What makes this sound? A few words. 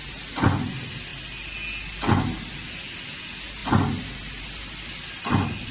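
dough cutter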